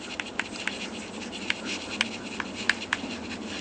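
Chalk writing a word on a blackboard: a run of quick, irregular taps and short scratches.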